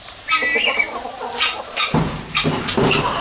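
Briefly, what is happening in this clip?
A flock of domestic hens clucking and calling, in many short calls throughout.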